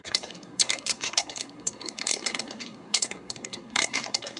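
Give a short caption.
Steel hand tools clicking and clinking against bolts and metal as a flywheel and clutch pressure plate are bolted onto an engine block.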